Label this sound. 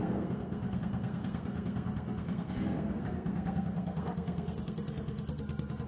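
motorcycle engine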